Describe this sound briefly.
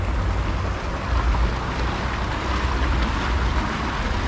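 Steady splashing and rushing of water from small bubbling fountains in a pond, with a low, unsteady rumble underneath.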